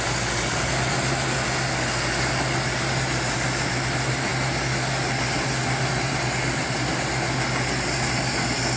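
Tracked rice combine harvester's engine and threshing machinery running steadily under load as it cuts and threshes rice in a flooded paddy, a constant low drone with a rushing mechanical noise.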